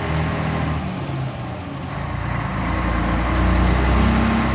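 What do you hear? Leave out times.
Scania 113 Topline truck's 11-litre straight-six diesel engine pulling up and slowing, its pitch shifting as it comes in.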